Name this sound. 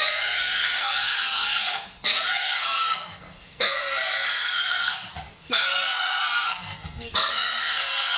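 pig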